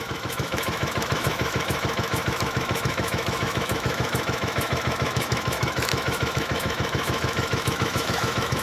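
Small engine of a motorised bangka outrigger boat running steadily under way, with a fast, even putter.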